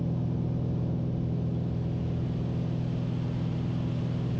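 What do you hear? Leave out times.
Cessna 182's piston engine and propeller running steadily in flight, heard inside the cabin.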